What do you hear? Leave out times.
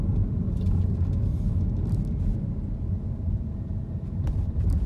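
Steady low rumble of a car driving on city streets, engine and road noise.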